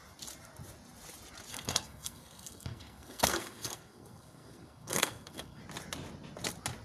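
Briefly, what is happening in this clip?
Cheap box fan being slammed onto the ground and stomped: about a dozen sharp cracks and crunches of its plastic housing and thin metal grille, spaced irregularly with pauses between.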